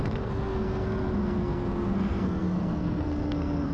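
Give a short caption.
468 cubic-inch big-block Chevy V8 with open exhaust headers, running hard in a V-drive Sanger hot boat under way on the water, with wind and water rushing.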